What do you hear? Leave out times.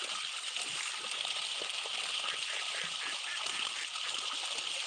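A crowd of big fish thrashing and leaping in shallow water inside a seine net that has been drawn tight, making a continuous heavy splashing.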